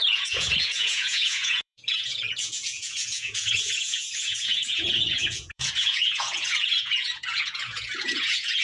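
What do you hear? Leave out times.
A flock of budgerigars chattering continuously, a dense mix of warbling, chirps and squawks, with a few soft low thuds.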